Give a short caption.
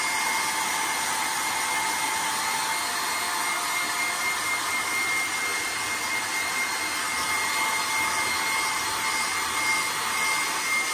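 Handheld hair dryer running steadily, blowing warm air onto a wet dog's coat: a constant rush of air with a steady high whine.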